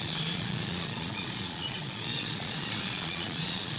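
Outdoor ambience: a steady low hum with faint, scattered insect and bird chirps.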